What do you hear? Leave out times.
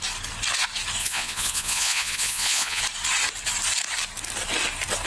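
Close-miked crunching of ice, dense crackly crunches one after another, as in ice being bitten and chewed.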